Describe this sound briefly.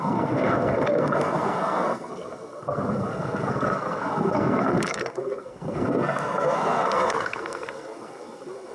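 Scuba diver's regulator breathing heard underwater.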